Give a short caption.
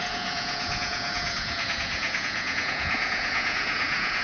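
An N scale model steam locomotive and its passenger cars running on the track. The small electric motor whines steadily over the hiss and rattle of the wheels on the rails, growing a little louder mid-way as the train passes close.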